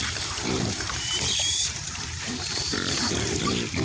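A herd of pigs grunting as they root and feed, in several short low calls, with a brief high squeal about one and a half seconds in.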